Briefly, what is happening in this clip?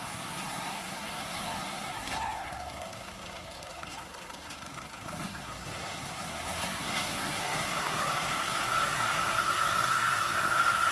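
Kubota L50 turbo tractor's diesel engine running under load while its front blade pushes and levels loose soil.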